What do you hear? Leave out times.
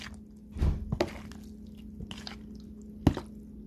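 A spoon stirring gelatin cubes, fruit and sago through a creamy milk dressing in a container: irregular wet squelches and small clicks of the spoon against the sides.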